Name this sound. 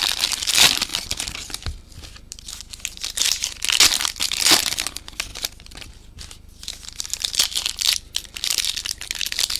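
card wrapper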